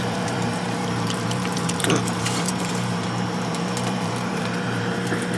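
A steady low hum with a few faint clicks and taps, the clearest about two seconds in.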